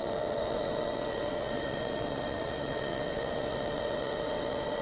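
Nakamura-Tome TW-20MM CNC lathe sub spindle running steadily at 2500 RPM: a constant whine of several held tones over machine hum.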